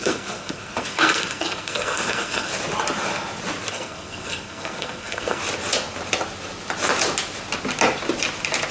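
Scattered light clicks and taps of pliers and a plastic release ring working on the fuel line's quick-connector at the fuel rail, with a quicker run of clicks near the end.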